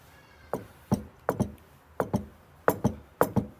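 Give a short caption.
A fork pressing a pastry lid down around the rim of a ceramic casserole dish.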